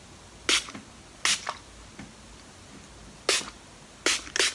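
Pump setting-spray bottle (e.l.f. Magic Mist & Set) sprayed at a face: five short spritzes, unevenly spaced.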